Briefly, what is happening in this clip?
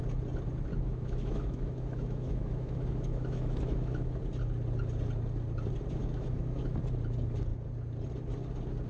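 Polaris RZR side-by-side engine running steadily under way, a low drone whose pitch shifts slightly a couple of times, with light ticks of gravel from the dirt road.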